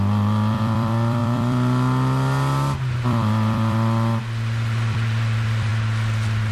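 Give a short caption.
Exhaust of an Opel Corsa with a C20XE 2.0-litre 16-valve four-cylinder, accelerating through the gears.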